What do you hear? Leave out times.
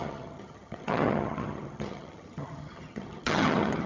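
A basketball hitting the backboard and rim and bouncing on a hard floor.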